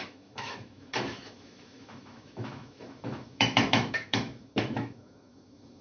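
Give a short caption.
Metal utensils clinking, knocking and scraping against a skillet as pieces of beef are cut up and turned in the pan. The clicks come in irregular clusters with quieter gaps between.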